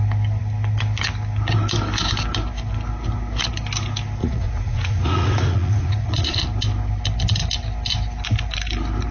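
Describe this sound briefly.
Irregular small clicks and taps of fingers and a small tool handling the metal and plastic parts of a cassette deck's tape transport and motor circuit board, over a steady low hum.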